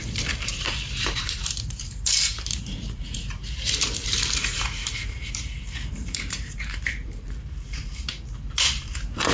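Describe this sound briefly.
Thin perforated plastic panels of an air-conditioner deflector being handled and flexed, rustling and crinkling.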